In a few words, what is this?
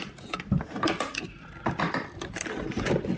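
plastic toy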